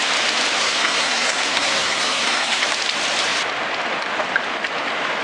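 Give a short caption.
Heavy rain pouring down onto pavement and parked cars, a dense steady hiss with occasional sharp ticks of individual strikes.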